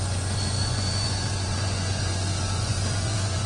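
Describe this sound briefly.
Textron AirLand Scorpion jet's twin Honeywell TFE731 turbofans running on the ground: a steady rumble with thin high whines that creep slowly upward in pitch.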